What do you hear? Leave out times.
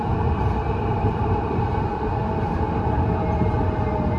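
Cabin ride noise of a 2023 Siemens LRV4 light rail car under way: a steady rumble of the wheels on the rails with a steady whine over it and an occasional faint tick.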